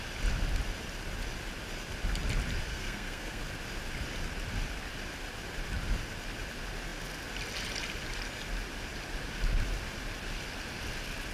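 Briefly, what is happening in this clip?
Wind buffeting the camera microphone in irregular low gusts, over faint lapping water at the shore rocks.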